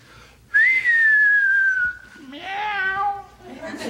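A single whistled note, loud, that rises briefly and then slides slowly down over about a second and a half. A short, high vocal sound follows near the end.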